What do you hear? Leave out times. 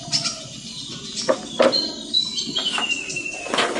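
Scattered light knocks and clicks of yellow plastic poultry feeders being handled and fitted together.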